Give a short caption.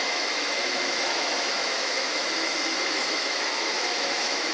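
Steady hum of fans in a badminton hall.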